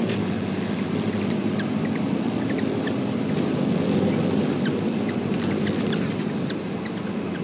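Steady, high-pitched insect trilling with a low rumble under it and a few faint ticks, broken by one short, sharp, high click or squeak a little past halfway through.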